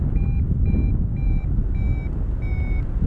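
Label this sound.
variometer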